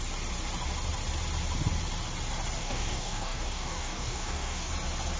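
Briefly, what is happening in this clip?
Honda City i-DSI four-cylinder petrol engine idling steadily after sitting unused for years, a low even hum with a thin high whine over it.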